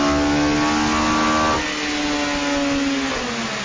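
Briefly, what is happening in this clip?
Toyota 4A-GE twin-cam four-cylinder with individual throttle bodies and short velocity stacks making a full-throttle dyno pull.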